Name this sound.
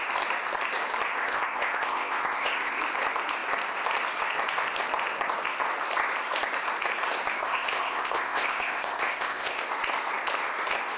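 applause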